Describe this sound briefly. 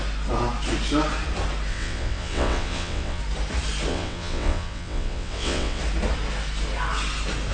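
Indistinct voices talking in a large, echoing hall, over a steady low hum.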